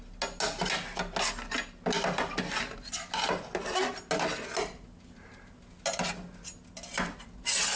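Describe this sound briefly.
Scraping and scrubbing on the metal cooking surface of a Vevor 22-inch cast iron flat top griddle during cleaning.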